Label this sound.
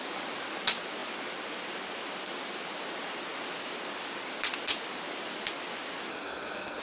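spray bottle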